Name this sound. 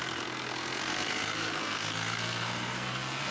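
tractor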